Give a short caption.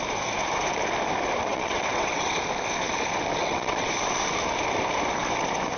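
Steady rushing noise of skis sliding on snow and wind, swelling and fading slowly, over a thin steady high whine.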